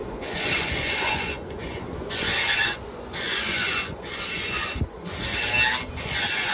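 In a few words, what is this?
die grinder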